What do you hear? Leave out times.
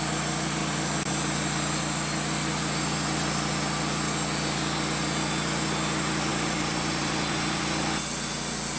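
Wood-Mizer LT15GO portable band sawmill running steadily while its band blade cuts through a pine log.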